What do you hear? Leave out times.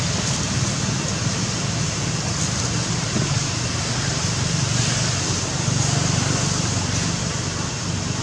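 Steady outdoor background noise: a continuous low rumble with hiss above it, unchanging throughout.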